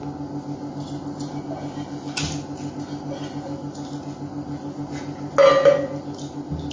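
Stainless steel bowl knocking against the rim of an aluminium pressure cooker as soaked moong dal is tipped and scraped into the water: a light tap a little before halfway and a sharp metal clink with a short ring near the end, over a steady low hum.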